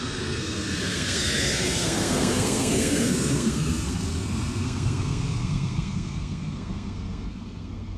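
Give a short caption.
An airplane flying past.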